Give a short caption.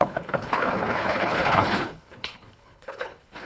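Clay roof tiles sliding down a wooden plank chute in three long scraping, rattling runs, with sharp clinks and knocks of tiles being handled in between.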